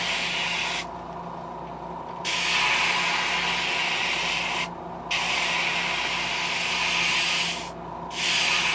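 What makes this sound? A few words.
airbrush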